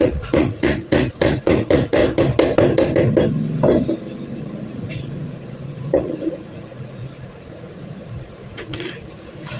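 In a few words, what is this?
pistol parts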